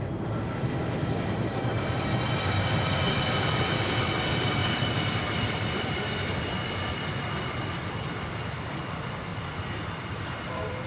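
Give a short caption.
Two NR class diesel-electric locomotives hauling an intermodal freight train past.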